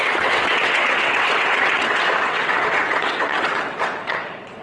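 Audience applauding, dense and steady, then dying away near the end with a few last scattered claps.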